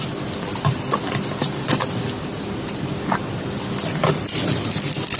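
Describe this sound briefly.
Small clicks and taps as a plastic drink bottle and snack packets are handled on a table.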